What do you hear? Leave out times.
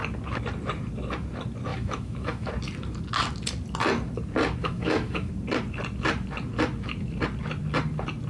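A person chewing food close to the microphone, with wet clicks and smacks.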